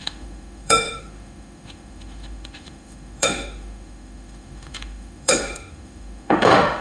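A kitchen knife clinking against a fluted metal tart tin and ceramic bowl while trimming tart dough: four sharp, briefly ringing clinks, the last a double and the loudest, about six and a half seconds in.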